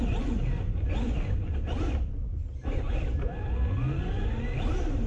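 Traxxas Slash 2WD 1/10-scale RC truck's electric motor and drivetrain whining, the pitch swinging up and down with the throttle as it drives, heard from a camera mounted on the truck. The whine drops away briefly about two seconds in, then rises again as it accelerates.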